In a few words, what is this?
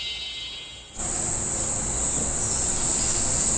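ringing tone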